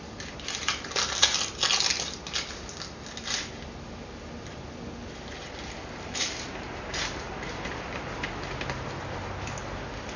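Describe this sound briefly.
Thin collage paper rustling and crinkling as it is handled and pressed onto a waxy painting.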